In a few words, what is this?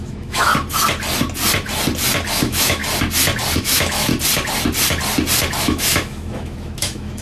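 balloon pump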